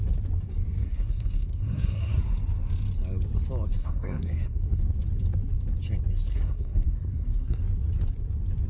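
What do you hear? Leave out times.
Steady low rumble of a car driving along a rutted dirt track, heard from inside the cabin.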